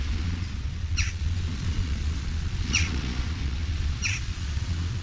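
A bird chirping: four short, high calls, each falling quickly in pitch, spaced a second or two apart, over a steady low outdoor rumble.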